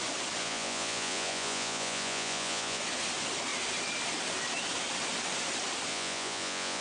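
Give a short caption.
Mountain stream rushing over rocks and a small cascade, a steady noise of running water.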